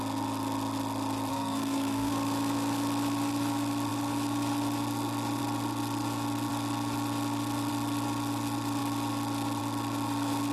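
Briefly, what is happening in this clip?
Motorcycle engine running steadily at highway cruising speed, with wind rushing over the bike-mounted microphone.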